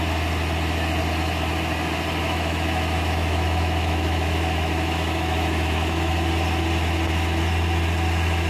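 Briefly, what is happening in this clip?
Hino truck's diesel engine pulling hard in low gear up a steep hairpin, a steady low drone that grows louder as the truck comes close.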